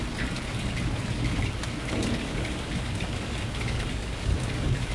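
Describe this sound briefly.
Steady rain with rolling rumbles of thunder.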